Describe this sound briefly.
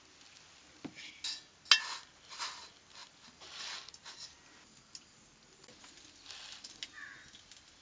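Knife cutting soft rolled dough on a wooden board: soft scrapes of the blade with scattered sharp taps against the board.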